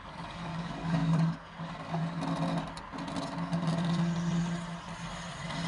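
Wood lathe running while a flat chisel cuts a spinning wooden spindle, throwing off shavings. A low hum and the scraping noise of the cut swell and ease in strokes of about a second.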